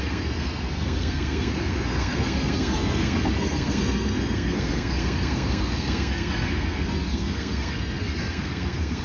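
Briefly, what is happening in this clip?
Freight train's tank cars and covered hoppers rolling past: a steady rumble of steel wheels on rail.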